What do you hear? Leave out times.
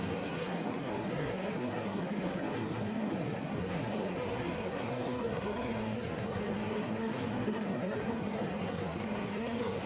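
Double-stack intermodal well cars rolling past close by: a steady, loud rumble of steel wheels on rail with clickety-clack over the rail joints. Three brief high-pitched screeches from the wheels stand out.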